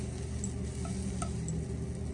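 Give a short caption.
Steady sizzling of food frying in oil in a pan, over a low steady hum, with a few light clicks.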